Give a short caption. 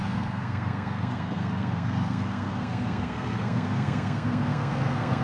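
Road traffic.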